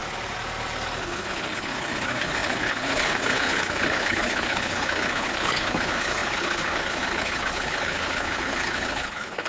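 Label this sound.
car engine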